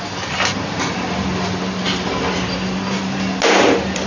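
A rubber balloon bursting over a candle flame: one loud, sudden pop near the end.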